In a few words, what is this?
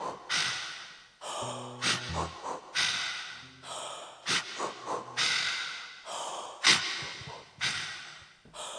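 breathing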